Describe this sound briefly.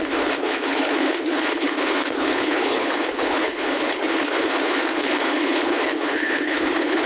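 Stick (SMAW) welding arc burning along the joint of a 10-inch pipe flange, crackling steadily and without a break.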